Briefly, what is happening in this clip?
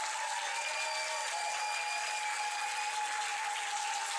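Audience applauding and cheering.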